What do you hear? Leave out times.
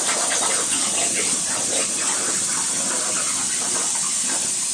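CNC plasma torch cutting 3/16-inch steel plate: a loud, steady hiss of the arc and its air jet.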